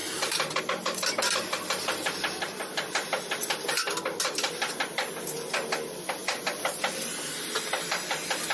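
Oxy-fuel cutting torch hissing as it burns through steel plate, with rapid ticking clicks, about six a second.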